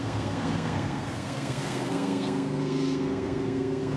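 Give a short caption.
Vintage cars driving past in a steady stream, their engines running over wet-road traffic noise, with horns tooting.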